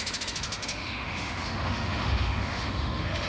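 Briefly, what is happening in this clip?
Small songbirds chirping.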